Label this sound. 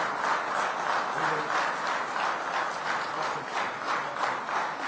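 crowd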